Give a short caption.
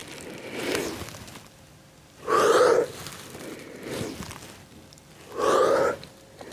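A woman breathing hard with exertion through an exercise set.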